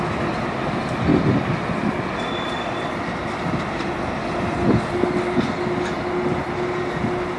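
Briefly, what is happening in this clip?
Coal train hopper cars rolling past.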